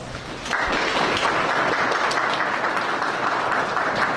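A group of people applauding, starting about a second in and going on steadily.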